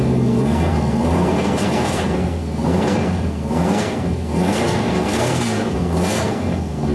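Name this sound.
car engine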